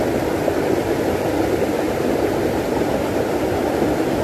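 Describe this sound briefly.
Shallow rocky mountain stream rushing over rocks close by, a steady loud rush of water.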